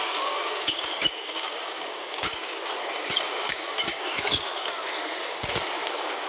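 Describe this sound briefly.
Badminton rally: rackets strike the shuttlecock in sharp, repeated cracks, heard over a steady hubbub from the arena crowd.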